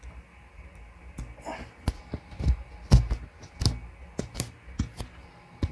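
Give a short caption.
Stylus tapping and writing on a tablet's glass screen.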